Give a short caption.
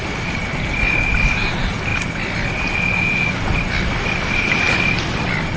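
A cricket singing at night.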